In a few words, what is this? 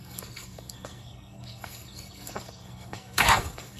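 chicken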